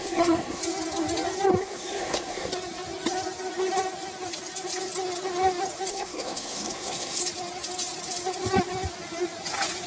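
Honeybees buzzing in a steady hum as their colony is opened for honey. A sharp knock about a second in.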